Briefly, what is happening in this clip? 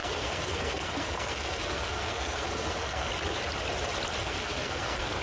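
Shallow stream flowing steadily past reed stems: a continuous, even rush of moving water.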